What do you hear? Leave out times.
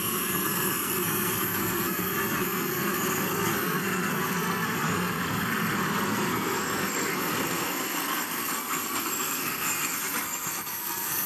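Jet Italia Atom 250 model jet turbine running with a loud whine over a steady rushing noise.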